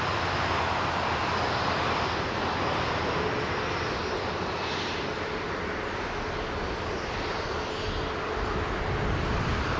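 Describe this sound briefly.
Boeing 787-9 airliner's jet engines running at taxi power, a steady whine and rumble that grows gradually louder as the jet lines up on the runway.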